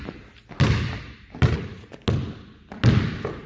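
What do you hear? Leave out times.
A basketball bouncing on a gym floor and banging off the backboard and rim, about a dozen irregular thuds, each ringing on in the echo of a large hall.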